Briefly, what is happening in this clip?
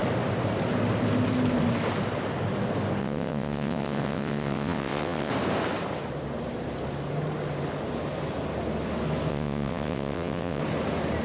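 Powerboats running through choppy inlet water: the rush and splash of spray and waves off the hull over a steady low engine drone, with wind on the microphone.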